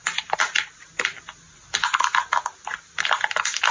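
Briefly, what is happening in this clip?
A Kinder Joy egg being unwrapped by hand: the crinkle and tear of its thin wrapper with many sharp little plastic clicks, coming in short bursts.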